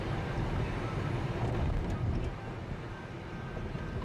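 Car driving along a road, heard from inside the cabin: a steady low rumble of engine and tyre noise, with a brief louder thump a little before two seconds in.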